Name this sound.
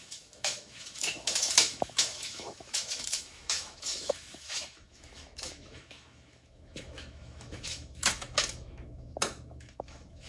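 lizard claws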